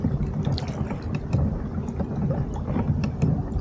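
Wind buffeting the microphone in an uneven low rumble, with small water splashes and drips lapping against a kayak hull.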